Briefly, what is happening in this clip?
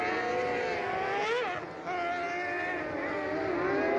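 Several kart cross karts' motorcycle engines revving high and shifting as they race, their pitches climbing and dropping over one another.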